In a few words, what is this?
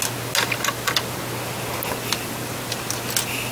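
LEGO bricks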